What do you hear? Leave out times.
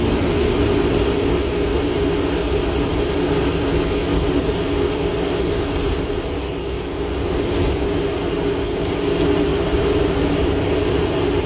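Scania N230UD OmniCity double-decker bus under way, heard from inside the passenger saloon: the engine and drivetrain drone over road rumble, the engine note rising and falling as the bus pulls and eases off.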